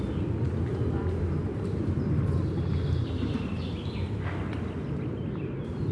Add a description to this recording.
Am Ufer des Baldeney Sees an einem sonnigen Morgen im Frühsommer. Die Ambience des Sees mit Enten, Vögeln und dem Plätschern des Wassers am Seeufer. Ein Flugzeug kreuzt den Himmel. Im Hintergrund Spaziergänger. At the seaside on a sunny early summer morning.The ambience of the lake with water and duck sounds. A plane is crosing the sky. Projekt - Stadtklang//: Hörorte - topographic field recordings and social ambiences